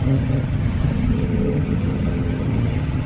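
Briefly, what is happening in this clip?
Straight-piped V12 of a BMW 7 Series (E66), heard from inside the cabin as the car drives. The engine note climbs steadily and drops suddenly at each upshift, several times over.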